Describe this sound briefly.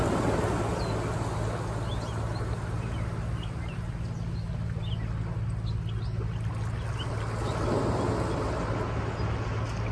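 Ocean surf, with waves breaking and washing in one after another.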